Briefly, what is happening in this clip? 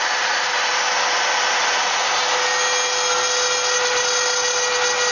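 Corded Dremel rotary tool running at a steady high-pitched whine as its cutting wheel cuts through a plastic truck bumper.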